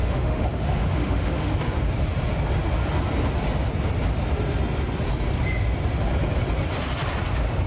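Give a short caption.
Freight train of covered hopper wagons rolling past close by: a loud, steady rumble and rattle of steel wheels on the rails, with a few sharper knocks.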